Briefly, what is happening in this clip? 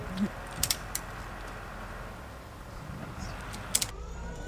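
Heavy machine's engine running steadily under a few sharp metal clinks and a loud knock of ratchet-strap hardware as a beam is rigged for lifting.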